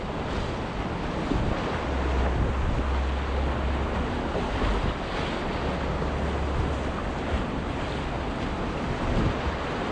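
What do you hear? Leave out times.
Whitewater river rapids rushing and splashing around a kayak, close to the water. Wind buffets the microphone at times with a low rumble.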